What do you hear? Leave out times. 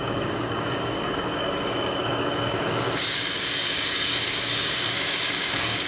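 Milling machine spindle running at about 2200 RPM.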